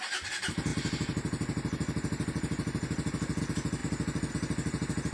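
Suzuki Raider 150 Fi motorcycle's single-cylinder engine being started: a brief crank about a fraction of a second in, then it catches and settles into a steady, evenly pulsing idle.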